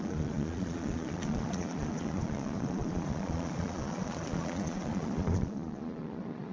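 Steady rush of a shallow, rocky river's current, easing slightly near the end.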